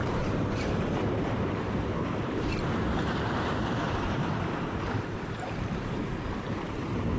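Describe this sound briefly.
Small surf waves washing and wind on the microphone, a steady rushing noise, with a few faint clicks.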